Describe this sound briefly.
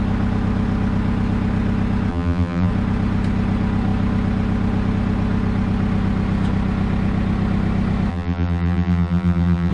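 An engine idling steadily.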